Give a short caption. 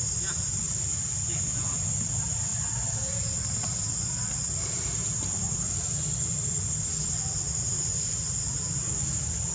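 A steady high-pitched drone of insects, with a low rumble underneath.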